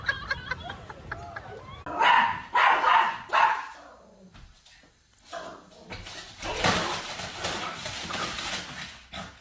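Small dog barking, three short barks in quick succession.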